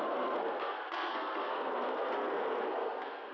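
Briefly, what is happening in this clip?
Skateboard riding back and forth on a wooden mini ramp: a loud, steady rumble of the wheels on the plywood.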